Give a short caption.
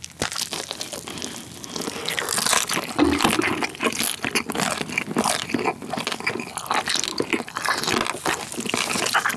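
Close-up crunching and chewing as the crackling skin of a roast pork hock (Schweinshaxe) is bitten off and chewed: many sharp crackles in quick succession.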